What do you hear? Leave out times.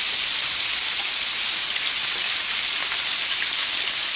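Pork belly slices sizzling steadily in their own fat on a ridged grill plate over high heat.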